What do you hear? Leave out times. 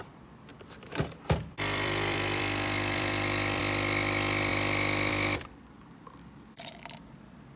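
A few clicks and two knocks of handling.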